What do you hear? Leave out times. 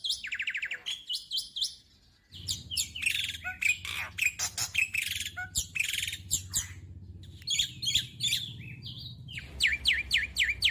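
Black-winged myna singing.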